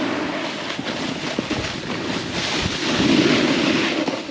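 Steady scraping hiss of sliding down a slope of hard, icy snow, with wind rushing over the microphone; it eases briefly about one and a half seconds in, then picks up again.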